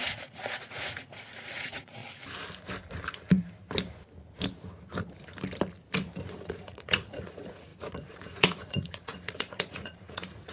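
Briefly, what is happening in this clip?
Hands squishing and poking slime packed with foam beads, making dense, irregular crackling and popping.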